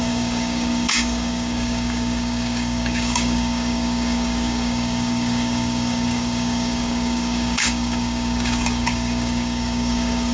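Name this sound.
desoldering pump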